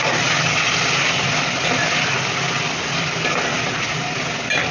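Chicken and spice masala sizzling in an aluminium pot while a metal spoon stirs it, the spices being fried (bhuna) in the oil. A sharp clink of the spoon against the pot comes near the end.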